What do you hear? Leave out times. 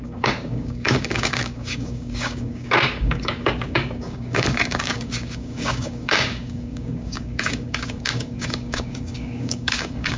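Oracle cards being shuffled and handled.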